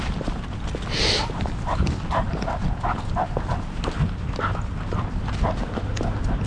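A dog walking, heard from a camera mounted on its back: a quick, irregular run of small clicks and knocks from its steps and its harness gear, over a low rumble of movement on the microphone.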